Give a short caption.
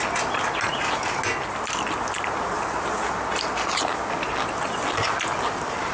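Close-up eating sounds: a person chewing a mouthful, with scattered sharp wet mouth clicks and smacks and a few crunchier bites.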